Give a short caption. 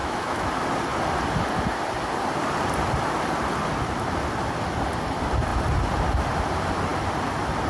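Heavy hurricane rain and wind making a steady, even rushing hiss.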